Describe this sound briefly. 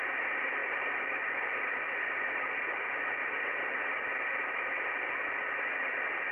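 Icom IC-R8500 receiver in upper-sideband mode on the 2-metre band, giving a steady hiss of band noise as the tuning dial is turned.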